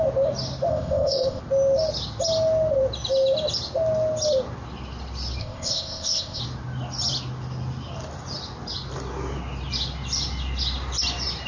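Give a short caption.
Wild birds chirping: many short, high chirps throughout.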